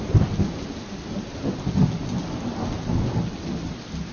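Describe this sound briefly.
Thunderstorm: steady rain hiss fades in.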